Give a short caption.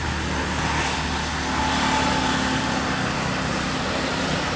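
Steady low engine hum of a vehicle running.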